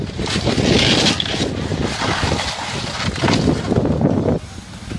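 Demolition of a school building: heavy machinery and breaking debris rumbling and crunching, with wind buffeting the microphone. The noise drops off sharply about four and a half seconds in.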